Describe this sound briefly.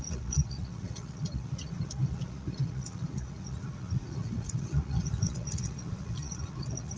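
Low, steady rumble of a car driving, heard from inside the cabin, with faint scattered ticks.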